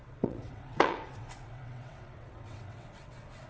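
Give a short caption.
Damp cloth rubbing a RAM module in quick repeated strokes.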